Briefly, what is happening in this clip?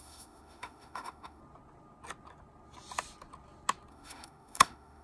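Small plastic and metal clicks and taps as a 4 GB laptop SO-DIMM memory stick is seated at an angle in its slot and pressed down flat so the slot's side clips snap over it. The clicks are scattered and quiet.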